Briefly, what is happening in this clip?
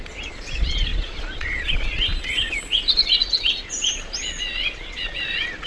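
Many songbirds singing at once.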